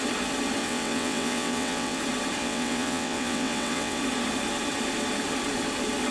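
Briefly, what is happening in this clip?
Milling machine running steadily with its spindle at about 1500 rpm and a centre drill held clear of the work, not cutting: an even hum with a few constant tones.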